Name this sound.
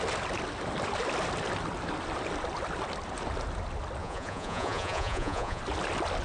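rain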